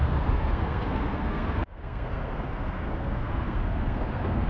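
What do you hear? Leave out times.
Steady road traffic noise, a low rumble of vehicles on the road and the elevated expressway overhead.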